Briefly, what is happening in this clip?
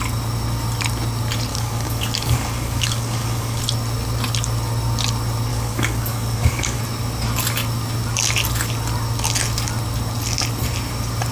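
Close-up chewing and biting of crunchy corn taco shells filled with Salisbury steak and macaroni and cheese: irregular crisp crunches and mouth sounds, over a steady low hum.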